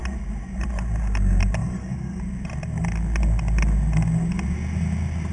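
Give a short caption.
Off-road vehicle's engine running at low speed over rough ground, its low rumble swelling and easing several times, with scattered sharp knocks and clatters throughout.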